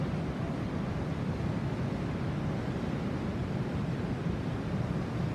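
Heavy whitewater rushing steadily over rock ledges at a large Mekong River waterfall.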